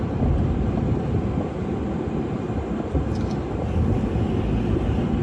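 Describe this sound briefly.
Steady road and engine noise heard inside the cabin of a car being driven.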